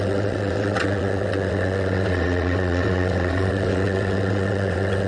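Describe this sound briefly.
Diesel engines of a JCB backhoe loader and a Mahindra tractor running steadily while earth is dug and loaded.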